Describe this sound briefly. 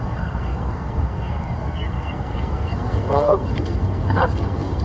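Canada geese honking.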